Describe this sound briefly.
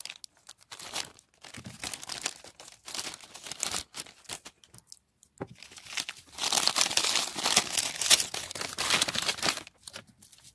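Plastic courier packaging crinkling and tearing as it is handled and pulled open by hand, in irregular bursts broken by short silent gaps.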